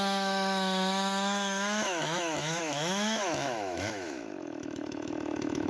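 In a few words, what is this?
chainsaw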